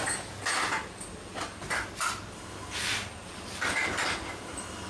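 Rustling and light knocks of makeup items being handled inside a quilted cloth bag: about half a dozen short scuffs spread over several seconds.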